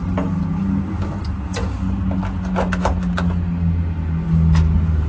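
A low steady hum that slowly grows louder, with a scatter of short light clicks and taps from handling test-light leads and wiring.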